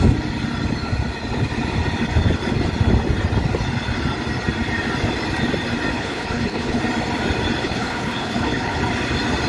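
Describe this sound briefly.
DB Class 60 diesel locomotive 60024 approaching, its Mirrlees eight-cylinder engine drone building.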